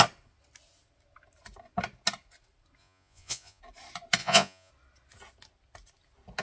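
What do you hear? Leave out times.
Paper card pieces being handled and set down on a cutting mat, with scissors being moved: irregular taps, rustles and clicks.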